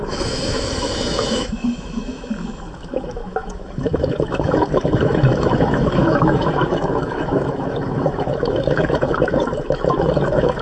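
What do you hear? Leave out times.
Scuba diver breathing through a regulator underwater.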